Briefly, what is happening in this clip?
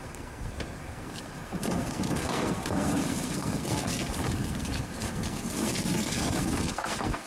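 Norba RL200 rear-loading refuse truck's compactor at work: the packer blade sweeping and crushing bagged trash in the hopper.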